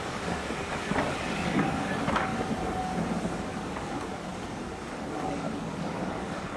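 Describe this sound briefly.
Passenger coaches of a steam-hauled train rolling past close by, a steady rumble with wheels clicking over the rail joints at irregular intervals.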